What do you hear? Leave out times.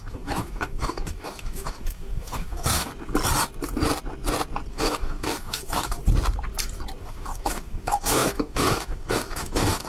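Close-miked crunching and chewing of frozen ice pieces coated in matcha powder: dense, rapid crunches as the ice is bitten and chewed.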